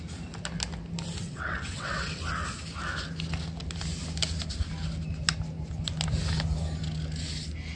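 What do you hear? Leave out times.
A sheet of paper being folded and creased by hand into a paper airplane: scattered crisp crinkles and clicks over a steady low hum.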